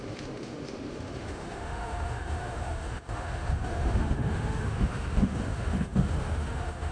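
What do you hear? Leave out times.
Steady rushing of floodwater and rain.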